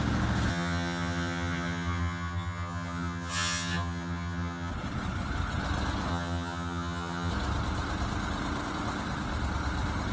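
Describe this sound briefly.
Ford C-series fire truck's diesel engine idling steadily.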